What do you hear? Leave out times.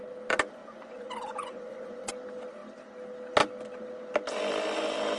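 A few sharp knocks of utensils against a mixing bowl.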